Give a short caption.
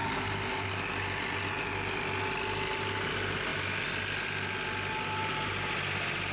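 New Holland Fiat 480 tractor's diesel engine running steadily with an even low throb, a steady whine sounding over it.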